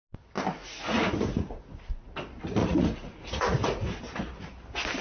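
Irregular rustling, scraping and knocking of a cardboard box being carried and handled, with a few sharper knocks.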